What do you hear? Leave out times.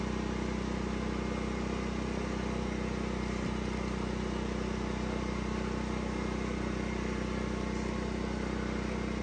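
An engine running steadily at idle: an even, unchanging hum that holds the same speed throughout.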